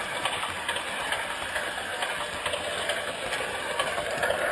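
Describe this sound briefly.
Model train running along its track: a steady motor whine mixed with wheel and rail rattle, picked up close by a camera riding on the train.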